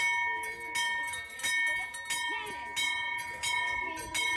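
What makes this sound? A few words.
temple bell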